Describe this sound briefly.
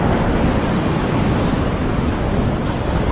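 Sea waves surging in at the shore, a steady rush of surf, with wind buffeting the microphone.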